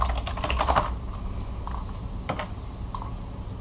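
Typing on a computer keyboard: a quick run of keystrokes in the first second, then a few separate clicks spaced out through the rest, over a steady low hum.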